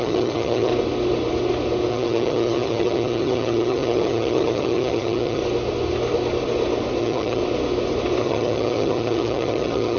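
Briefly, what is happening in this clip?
Clicks and knocks of tooling being handled at the lathe's quick-change tool post.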